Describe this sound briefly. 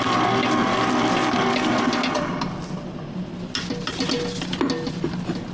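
Kitchen work sounds. Liquid pours briefly early on.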